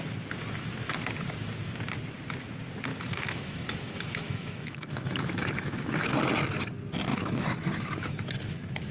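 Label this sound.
plastic bag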